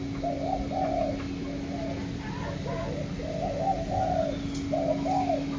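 Spotted doves cooing in repeated short phrases, with a steady low hum underneath.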